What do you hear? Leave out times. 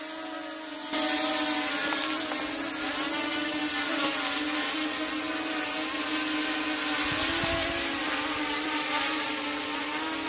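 Dragonfly KK13 GPS drone's brushless motors and propellers buzzing steadily in flight, the pitch of the whine wavering slightly as the motors adjust.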